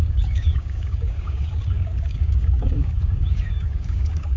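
Wind buffeting the microphone: a steady, uneven low rumble, with a few faint high chirps over it.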